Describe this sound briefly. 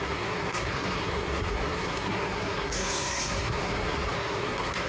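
Paper takeaway cups and cardboard food boxes being handled and set down on a stone floor, over a steady background rumble.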